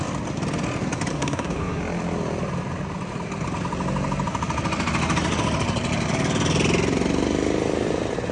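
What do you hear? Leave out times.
A long procession of scooters riding past one after another, classic two-stroke Lambrettas and Vespas mixed with modern Vespas.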